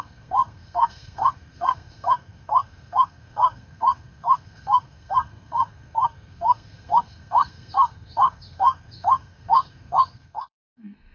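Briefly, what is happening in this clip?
White-breasted waterhen (ruak-ruak) calling.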